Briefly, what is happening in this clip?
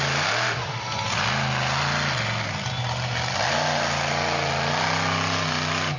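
Mountaineer monster truck's engine revving hard, its pitch climbing and dropping again and again as the throttle is worked.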